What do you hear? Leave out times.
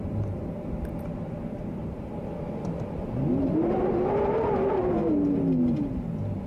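Steady blizzard wind noise with a faint low hum.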